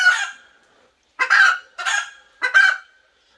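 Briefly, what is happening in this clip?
Chickens clucking.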